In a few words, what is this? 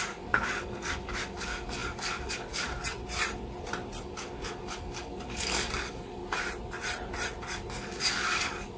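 hands handling cups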